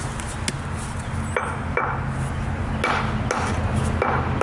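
A brick hammer striking the edge of a bluestone flagstone in a series of sharp blows at irregular intervals, knapping it: chipping off a little stone at a time to shape the cut.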